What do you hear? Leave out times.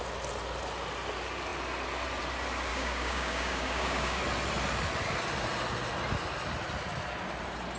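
Heavy dump truck driving past on the road below.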